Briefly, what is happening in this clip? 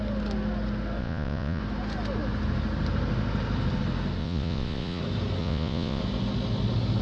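A steady low mechanical hum under an even background noise.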